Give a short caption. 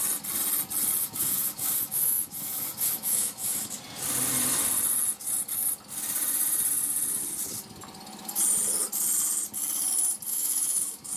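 Hand-held turning tool cutting a large wood blank spinning on a lathe.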